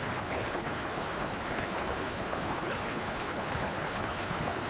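Small mountain creek running over rocks close by: a steady, even rush of water.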